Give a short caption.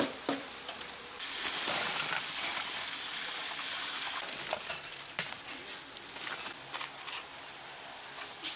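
Kitchen work sounds.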